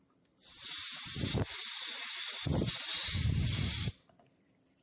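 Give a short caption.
Can of compressed air with a straw nozzle blowing chips and oil out of a freshly tapped set-screw hole in an AR-15 lower receiver.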